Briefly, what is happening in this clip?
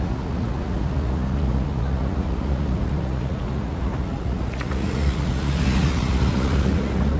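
City road traffic: a steady low rumble of cars.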